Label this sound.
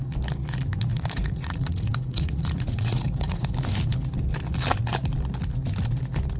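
foil wrapper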